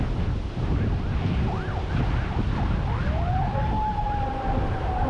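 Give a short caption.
Wind buffeting the microphone over ocean surf.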